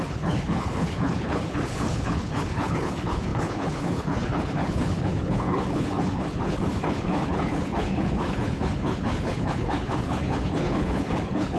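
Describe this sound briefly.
Exhaust beats of an ex-GWR 0-6-0 pannier tank steam locomotive starting a train away, heard from a carriage window.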